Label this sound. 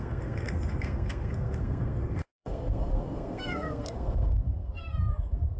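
cat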